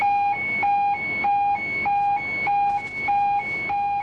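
A warship's alarm sounding the alert: a loud two-tone signal switching back and forth between a low and a high tone, about three changes a second.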